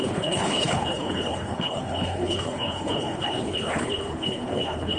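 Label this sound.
cricket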